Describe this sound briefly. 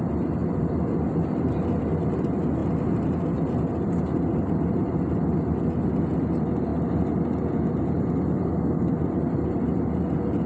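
Steady cabin noise inside an Airbus A320-family jet airliner in cruise: the constant low roar of the jet engines and the air rushing past the fuselage, unchanging throughout.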